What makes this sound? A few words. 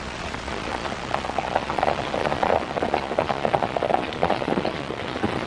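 horse hooves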